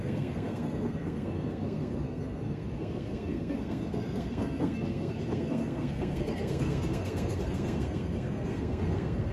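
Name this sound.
freight train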